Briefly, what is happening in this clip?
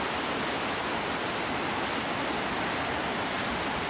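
Loud, steady rush of whitewater rapids, the river pouring over a steep drop between boulders and churning in the hole below.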